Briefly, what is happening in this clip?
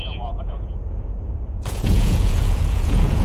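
Kaiju film soundtrack: a deep rumbling boom opens, over a steady low rumble.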